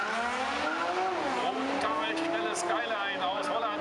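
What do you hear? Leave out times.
Drag-race launch.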